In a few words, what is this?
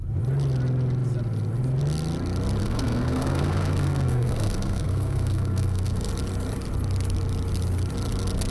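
car engine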